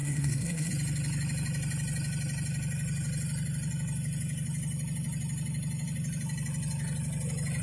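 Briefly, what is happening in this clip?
High-pressure piston air compressor (rated up to 400 bar) running steadily with a loud, even low hum.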